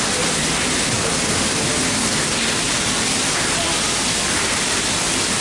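Steady rushing hiss, with a man's voice faintly murmuring under it now and then.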